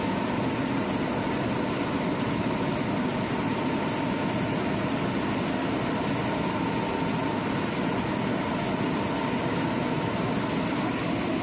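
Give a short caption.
Automatic conveyor tunnel car wash machinery running: a loud, steady rush of machine and blower noise with a thin, steady whine.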